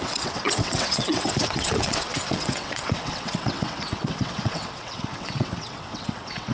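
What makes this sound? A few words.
horse hooves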